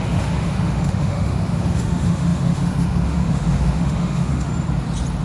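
Steady low rumble of road traffic, with a few faint, short high-pitched peeps in the middle.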